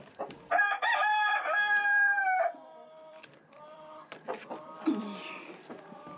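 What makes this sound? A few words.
chicken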